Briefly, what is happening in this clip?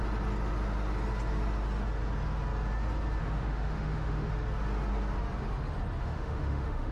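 UTB Universal U650 tractor's four-cylinder diesel engine running steadily while pulling a corn planter across the field, heard from inside the tractor's cab.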